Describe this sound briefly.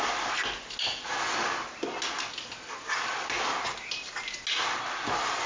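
Steel table fork being drawn up and down through thick cake batter in a metal ring tin to marble it, with irregular clinks and scrapes where the fork hits the tin.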